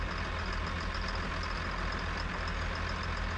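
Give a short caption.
Caterpillar hydraulic excavator's diesel engine running steadily.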